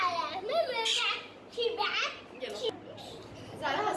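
Young children's voices: short, high-pitched calls and chatter several times over, the pitch sliding up and down.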